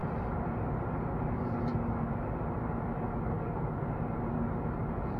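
Steady road and tyre noise inside the cabin of a 2014 Honda Fit Shuttle Hybrid on the move, slowing under regenerative braking, with a faint steady hum underneath.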